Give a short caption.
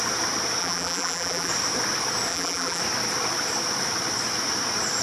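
Insects, likely crickets, trilling in one steady high continuous buzz, over an even rushing noise like a running stream, with faint short high chirps here and there.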